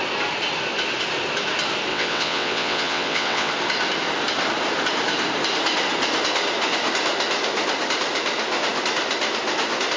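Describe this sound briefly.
New York City R160A-1 subway trains running along an elevated steel structure, the wheels clicking over rail joints.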